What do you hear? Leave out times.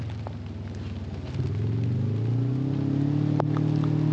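Side-by-side UTV engine running as it drives a wet dirt trail, its pitch falling and rising with the throttle.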